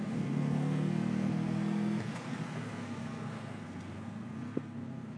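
Car engine under load heard from inside the cabin, a strong even note that drops away about two seconds in, leaving a quieter engine with road noise.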